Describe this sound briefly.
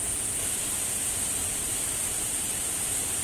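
Waterfall plunging into a rock pool: a steady, unbroken rush of falling water with a strong high hiss.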